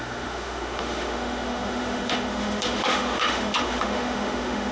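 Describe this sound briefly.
Eggs cracked and separated by hand.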